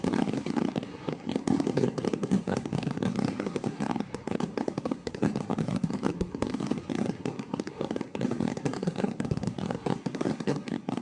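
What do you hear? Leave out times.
Aerial fireworks display: a dense barrage of shells bursting, loud bangs following one another without a break.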